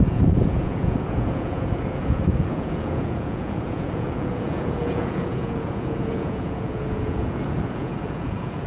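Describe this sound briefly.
Jet roar of a Boeing 777-300ER's GE90 engines on final approach and landing, steady throughout.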